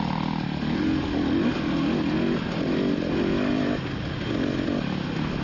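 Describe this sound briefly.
Off-road dirt bike engine revving up and down on a trail ride, its pitch rising and falling with the throttle. Other dirt bikes run just ahead.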